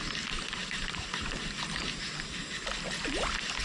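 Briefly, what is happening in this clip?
Water lapping softly against a plastic kayak hull.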